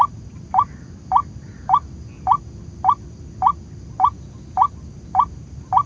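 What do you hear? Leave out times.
White-breasted waterhen's call.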